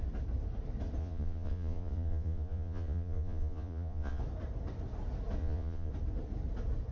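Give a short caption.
Key System 187 electric railcar running along the track: a steady low rumble of steel wheels on rail with a constant hum and scattered clicks from the rails.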